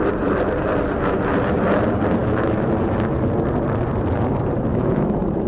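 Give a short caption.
An F-35A Lightning II's jet engine in flight overhead: steady, rumbling jet noise with most of its weight low.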